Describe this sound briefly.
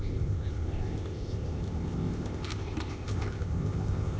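Manual-transmission pickup's engine heard from inside the cab while driving.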